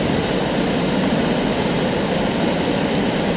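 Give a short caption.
Steady rushing of water pouring over a concrete dam weir and churning white below it.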